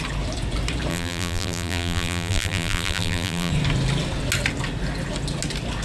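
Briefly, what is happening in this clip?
Scattered small clicks and taps of diecast toy vehicles being handled and turned over by hand, a few sharper knocks among them, over a low steady background hum.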